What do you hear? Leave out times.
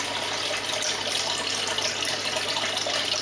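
Steady splashing of water pouring from an aquarium bucket filter's return pipe into the tank's surface, with a steady low hum underneath.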